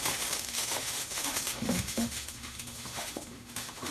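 Plastic and foil packaging crinkling and rustling with many small crackles as a Funko mystery mini figure is unwrapped by hand.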